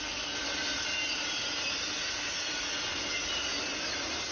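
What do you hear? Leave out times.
Railroad cars rolling past with their wheels squealing: several steady, drawn-out tones over a continuous rolling rumble.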